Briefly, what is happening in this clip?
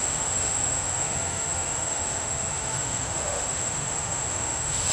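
Steady high-pitched insect drone over a low background hiss.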